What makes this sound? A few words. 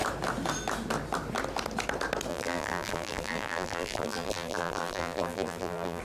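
applause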